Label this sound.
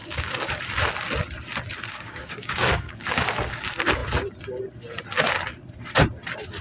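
plastic bag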